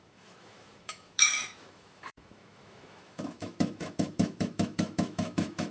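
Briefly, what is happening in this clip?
Wire balloon whisk beating instant coffee, sugar and water in a ceramic bowl, whipping it into dalgona foam.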